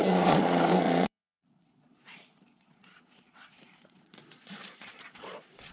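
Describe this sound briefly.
Heavy diesel engine running at a steady speed, heard loud from inside a truck cab.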